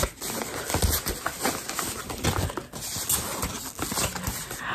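Plastic packaging being handled: faint, irregular crinkling of a plastic bag and wrap with light clicks and taps as a compact camera is lifted out of its plastic tray.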